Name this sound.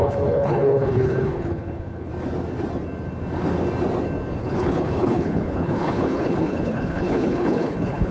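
train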